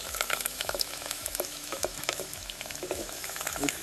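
Peeled garlic cloves sizzling and crackling in hot ghee in a clay pot, stirred with a wooden spatula.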